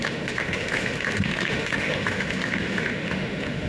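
Light, scattered audience applause of many quick, irregular claps, heard faintly and thinning out toward the end.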